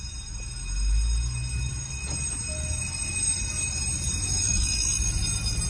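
Land Rover LR4 driving, heard from inside the cabin: a steady low rumble of engine and tyres on the road, swelling about half a second in, with a thin steady high whine above it.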